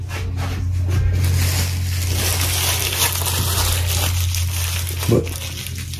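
Crinkling of plastic packaging or film being handled, building up and fading over a few seconds, with a short knock near the end. A steady low hum runs underneath.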